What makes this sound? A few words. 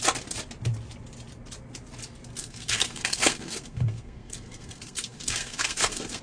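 foil wrapper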